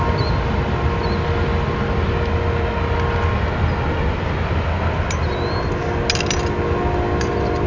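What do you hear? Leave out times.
Freight train locomotive horn sounding two long blasts.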